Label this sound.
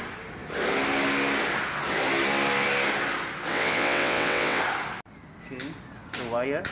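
voice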